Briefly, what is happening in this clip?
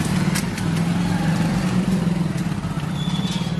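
Steady low hum of a motor vehicle's engine running close by on the street, with a few faint clicks over it.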